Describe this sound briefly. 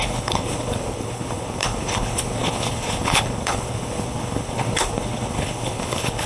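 Scattered, irregular small clicks of a flathead screwdriver tip working at the stuck main jet of a mini bike's carburetor, over a faint steady hum.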